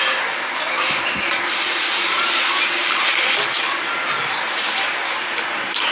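Rubbing and scraping as a poster tube is handled and worked open, with a few sharp clicks near the end.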